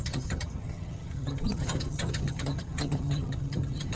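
Outdoor street ambience: a steady low rumble under a string of light clicks and knocks, with one sharp thump a little under two seconds in.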